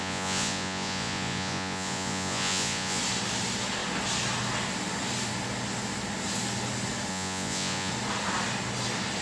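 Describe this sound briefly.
Steady machine noise: a continuous low hum under a broad hiss, with a few brief louder swells.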